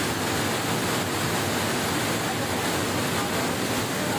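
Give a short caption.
Waterfall pouring over rocks close by: a loud, steady rush of falling water.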